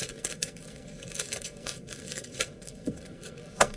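Cards being handled and laid down on a tabletop: a run of light clicks and rustles, with one sharper snap near the end.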